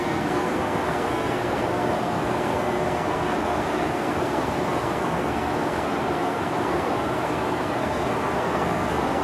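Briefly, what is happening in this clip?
A ferry's engines under way with its propeller wash churning behind the stern: a steady rushing of water over a faint, even hum.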